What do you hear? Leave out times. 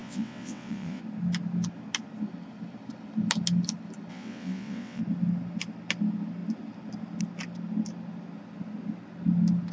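Small screws being undone from a laptop's plastic bottom case: scattered light clicks and ticks of the screwdriver and loose screws, over a steady low hum.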